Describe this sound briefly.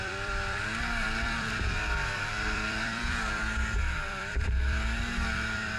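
Arctic Cat M 600 snowmobile's two-stroke engine under varying throttle.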